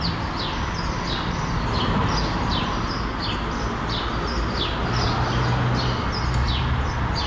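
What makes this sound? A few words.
bird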